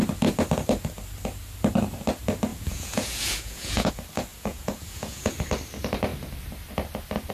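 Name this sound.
kitten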